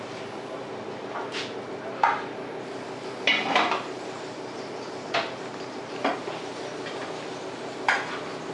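Metal pans and cooking utensils clanking on a commercial gas range: about six separate knocks and scrapes, the loudest two about one and a half and three and a half seconds in, over a steady kitchen hum.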